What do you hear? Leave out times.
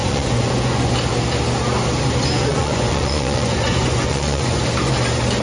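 Indistinct background chatter over a steady low hum, with a few light clicks.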